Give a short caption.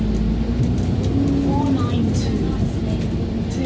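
Interior sound of an Alexander Dennis Enviro400 diesel bus under way: a steady low engine and drivetrain rumble, with a pitched drone that rises and falls as the bus speeds up and eases off.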